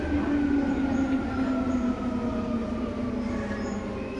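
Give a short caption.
Seibu 2000 series electric train running, its traction motor whine made of several tones all falling steadily in pitch as the train slows.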